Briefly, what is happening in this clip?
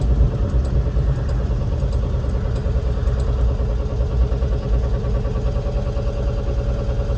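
Cabin of a moving 1972 VW campervan: its air-cooled flat-four engine and road noise run steadily, with a steady higher tone and light clicks over them. This is the unexplained noise the driver says sounds like something scraping.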